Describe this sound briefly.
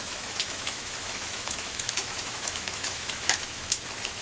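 Steady rain with irregular sharp ticks of a few small hailstones striking hard surfaces.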